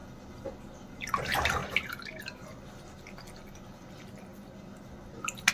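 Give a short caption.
Water splashing and dripping off a wire mesh skimmer as boiled macaroni is scooped out of a steel bowl of cold water and drained, in four short splashy bursts with a few light clicks between.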